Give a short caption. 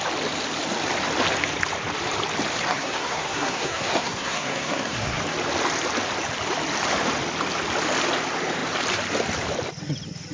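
Water sloshing and splashing as people wade through a shallow river, in a dense, irregular wash.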